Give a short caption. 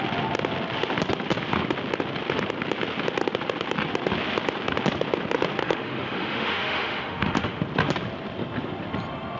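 Aerial firework shells bursting in quick succession, a dense, continuous barrage of bangs and crackling.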